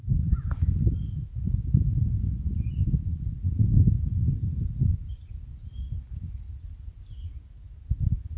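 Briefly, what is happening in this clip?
Outdoor ambience.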